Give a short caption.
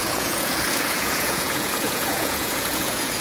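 Steady rush of running water from a stream in a wooded gorge, even and unbroken.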